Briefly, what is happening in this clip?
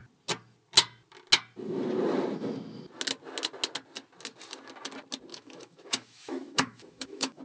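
Small metal magnetic balls clicking as they snap together, many sharp clicks in irregular runs, with stretches of rattling as rows of balls are pressed into place.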